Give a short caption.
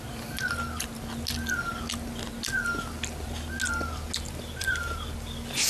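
Close-up chewing and crunching of food, with irregular sharp biting clicks as meat and salad are eaten.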